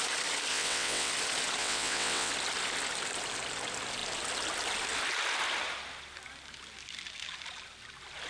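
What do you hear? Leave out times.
Water running and splashing steadily in a sewage treatment works' open tanks and weirs.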